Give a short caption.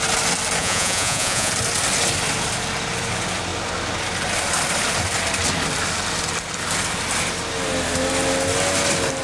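Concrete pump truck running steadily while pumping concrete through its boom hose: loud, even machine noise with a held whine.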